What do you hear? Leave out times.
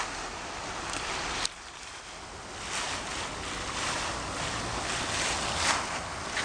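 A lit fountain's many vertical water jets spraying and splashing into the basin: a loud, steady rush of falling water that swells again and again as the jets pulse.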